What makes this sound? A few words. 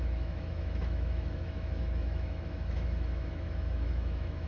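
machine hum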